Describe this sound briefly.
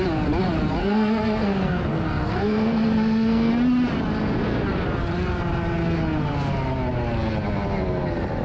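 Motocross bike engines, among them a Kawasaki KX65 two-stroke, revving up and down around the track.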